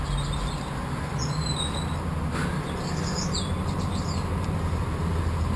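Muffled, steady low rumble of river water around a submerged camera, with a few faint, short high chirps and one click about two seconds in.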